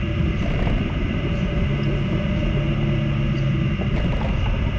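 Steady low rumble of vehicle and road noise, with a faint engine hum standing out for a couple of seconds in the middle.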